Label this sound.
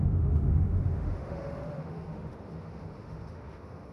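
car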